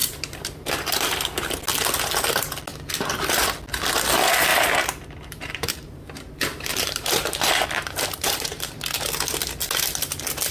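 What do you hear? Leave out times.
Clear plastic parts bags crinkling as they are handled and pulled open, a dense irregular crackle with a couple of brief pauses.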